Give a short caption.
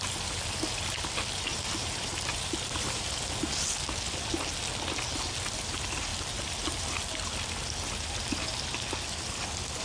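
Pork intestines sizzling on a hot cast-iron pot-lid griddle over charcoal.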